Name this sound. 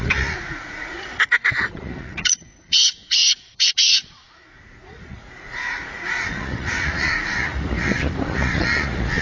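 francolin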